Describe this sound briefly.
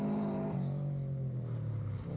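A car's engine repeatedly revving up and dropping back while its tyres skid on wet asphalt, as it is driven hard through a slippery cone course.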